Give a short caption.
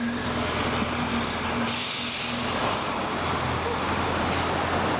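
City transit bus engine running in heavy street traffic.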